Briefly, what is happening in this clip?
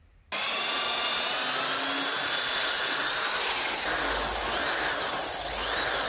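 Corded electric drill boring holes through a laminated board tabletop. It runs for a long stretch with a few quick stops and restarts, the motor pitch rising and falling as the bit bites.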